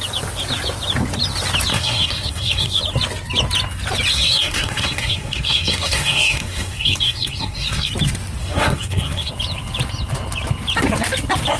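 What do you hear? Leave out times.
Korean native hen clucking.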